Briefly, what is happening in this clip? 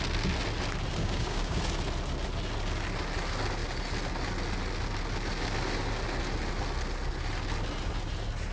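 Heavy rain pelting a car's roof and windshield, heard from inside the cabin.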